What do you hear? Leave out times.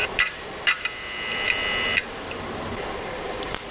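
Hands working wires onto an opened computer hard drive: scattered sharp clicks and snaps.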